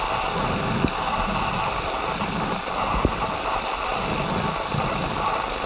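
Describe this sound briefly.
Underwater ambient noise as picked up by a camera filming beneath the sea: a steady hiss with faint crackling ticks and an uneven low rumble.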